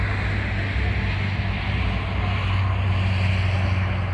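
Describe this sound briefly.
An engine running steadily with a low hum, mixed with wind noise.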